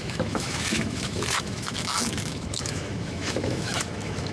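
Scattered scrapes, clicks and knocks of a gill net being hauled and handled aboard a small boat.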